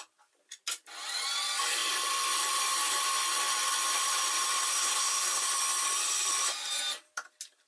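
Small Contimac metal-cutting bandsaw started up and cutting a test piece: its motor and blade whine rises briefly to a steady pitch, runs steadily for about six seconds, then cuts off abruptly. There are a few clicks and knocks from the vise and handle just before it starts and after it stops.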